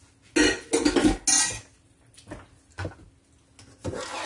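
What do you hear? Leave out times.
Kitchen tongs scraping and knocking against a nonstick skillet while tossing beef and broccoli in sauce.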